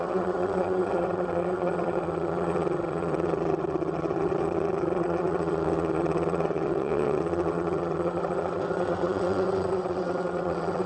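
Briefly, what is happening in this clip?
DJI Phantom quadcopter's motors and propellers whirring steadily close to the microphone.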